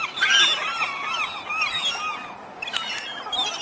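A flock of gulls calling: many short, arched calls overlapping in quick succession, thinning out after about two and a half seconds.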